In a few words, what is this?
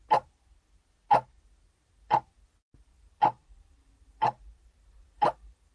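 clock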